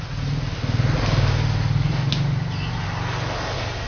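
Low engine rumble of a motor vehicle passing close by, swelling about a second in and easing to a steadier drone. A brief sharp high sound about two seconds in.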